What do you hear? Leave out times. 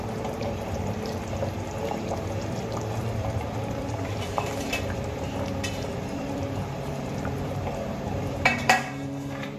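Thin fish curry broth boiling hard in an aluminium karai as fried rohu pieces are added, a steady bubbling over a low hum.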